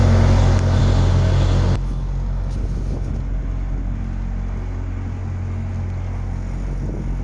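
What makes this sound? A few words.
engine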